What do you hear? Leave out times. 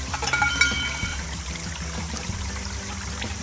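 Stream water trickling steadily.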